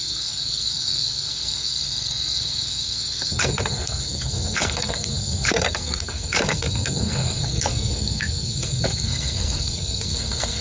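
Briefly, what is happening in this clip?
Steady insect chorus, a continuous high-pitched trill of crickets.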